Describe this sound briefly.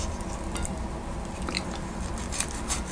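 Dorco kitchen knife sawing back and forth through the tough skin of a raw salmon fillet in several bouts of quick rasping strokes, the dull blade struggling to cut through.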